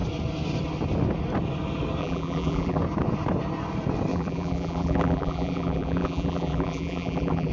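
A passenger boat's engine running with a steady drone, heard from the open deck with wind buffeting the microphone.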